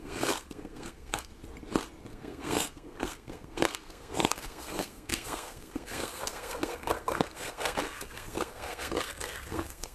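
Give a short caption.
Shaved ice dusted with matcha powder being bitten and chewed, in a fast, irregular run of sharp crunches.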